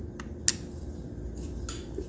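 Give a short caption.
Screwdriver tightening the reservoir lid screws on a Harley-Davidson front brake master cylinder: faint metal clicks and scrapes over a steady low hum.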